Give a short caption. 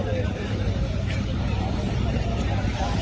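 Indistinct background voices of several people talking over a steady low rumble.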